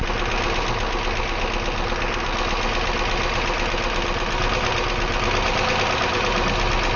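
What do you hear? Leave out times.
1999 Chevy Malibu's 3100 V6 idling with a rapid, even internal tapping noise while one spark plug wire is pulled for a cylinder drop test. The noise does not change with that cylinder killed, which the owner takes as pointing to the top end rather than a bottom-end knock.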